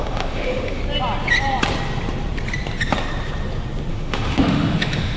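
Badminton rally: several sharp racket strikes on the shuttlecock, the strongest from about halfway in, with brief high squeaks of shoes on the court.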